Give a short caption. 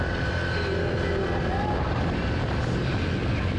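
Single-cylinder four-stroke ATV engine running at a steady cruising speed.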